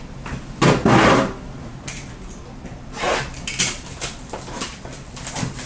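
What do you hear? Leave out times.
A cardboard case box being cut open and a metal Upper Deck The Cup card tin being handled and set down: a string of irregular knocks, taps and rustles.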